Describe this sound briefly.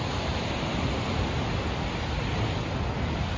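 Steady, loud rushing of a large waterfall, an even wash of noise with no pauses.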